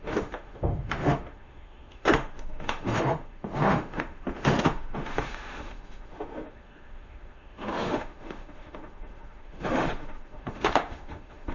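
Packing tape being ripped off a cardboard shipping box in a string of irregular tearing pulls, with cardboard rustling as the box flaps are folded open.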